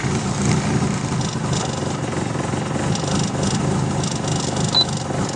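Toyota Celica's turbocharged 2.3-litre 5S-FTE four-cylinder idling steadily just after a cold start, heard from inside the cabin.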